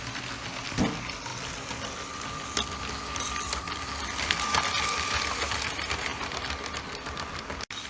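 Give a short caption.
LEGO Powered Up cargo train's small electric motor running steadily with a faint whine as the train circles on plastic track, with a few scattered clicks.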